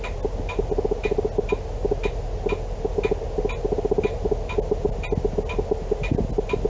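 A camera's autofocus motor hunting: a faint, fast, irregular clicking with a lighter regular tick about three times a second and a thin high whine. This is the sign of a camera that keeps trying to re-focus.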